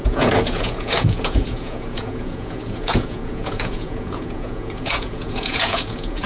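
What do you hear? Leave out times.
A cardboard trading-card box being opened and handled, with scattered clicks and knocks.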